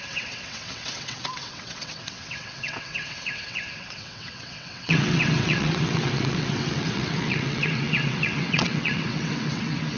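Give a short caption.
Outdoor forest ambience: a steady high insect drone.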